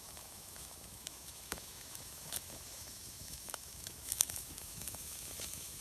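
Wood campfire of sticks crackling, with scattered sharp pops over a low steady hiss, the loudest pops about four seconds in.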